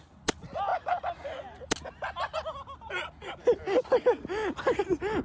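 Two sharp smacks in the first two seconds, then loud laughter in quick repeated high-pitched bursts that keeps building toward the end.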